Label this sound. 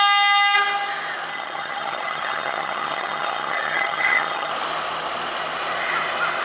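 train horn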